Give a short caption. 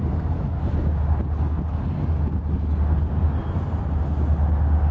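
Diesel locomotives idling in a rail yard, a steady low rumble, with wind buffeting the microphone over it.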